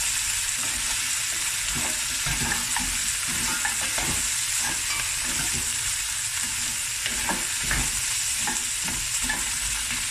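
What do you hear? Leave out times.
Beef bones, onions and garlic sizzling steadily as they fry and brown in oil in a stainless steel pot.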